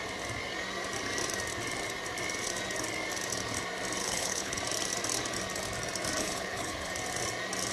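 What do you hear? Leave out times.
Moulinex electric hand mixer running, its twin beaters whipping cream cheese frosting in a glass bowl.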